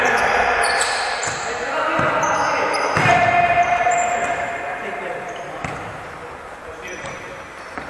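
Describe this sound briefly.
Indoor football game on a sports-hall court: shoes squeaking on the floor, the ball being kicked, and players shouting, all echoing in the large hall.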